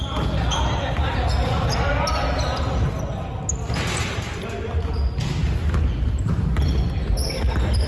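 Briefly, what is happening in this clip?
A basketball bouncing on a hardwood gym floor during play, with sharp thuds at intervals. Players' voices echo in a large indoor sports hall.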